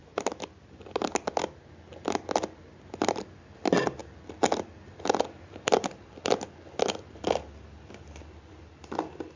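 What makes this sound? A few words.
hair brushing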